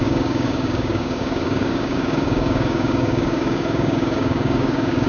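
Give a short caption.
Motorbike engine running at a steady cruising speed while riding, a constant even hum, with wind and road noise over it.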